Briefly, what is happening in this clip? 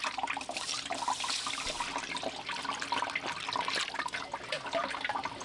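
Rice being washed by hand in a metal basin of water: grains swishing and rubbing together, with water sloshing and splashing.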